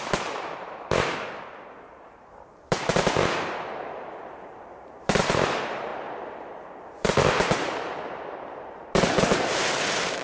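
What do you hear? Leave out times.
Nico Europe 'Performer' firework battery (a consumer cake) firing shot after shot, each a sharp bang that trails off in a hiss as the stars burst.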